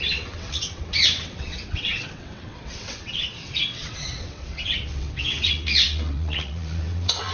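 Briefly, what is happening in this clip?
A flock of budgerigars chattering in a stream of short squawks and chirps.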